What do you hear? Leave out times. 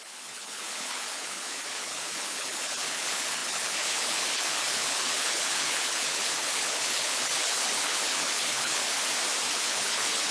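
Steady static hiss on the cockpit radio and intercom audio feed.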